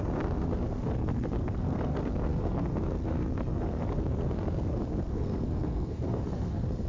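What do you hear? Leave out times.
Strong wind buffeting a phone's microphone loudly and steadily, over ocean surf breaking on the shore.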